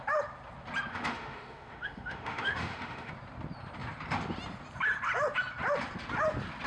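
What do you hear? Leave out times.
A dog barking repeatedly in short, high yips, coming in quick irregular runs with brief gaps.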